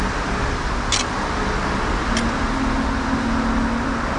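Steady low engine rumble with a hum that steps up in pitch about two seconds in, and two brief ticks.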